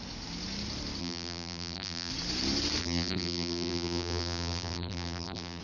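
A car driving past on a wet, slushy street. Its tyre hiss and engine grow louder to a peak about three seconds in, then fade away.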